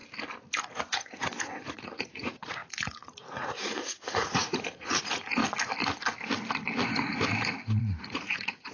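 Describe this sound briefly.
Close-miked biting and chewing of whole smoked pork belly: crunchy, wet mouth sounds made of many small sharp clicks and crackles.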